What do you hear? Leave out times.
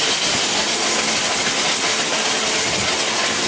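A 1600-watt electric blender running steadily at full speed, grinding hard turmeric pieces in its stainless-steel jar to a fine powder.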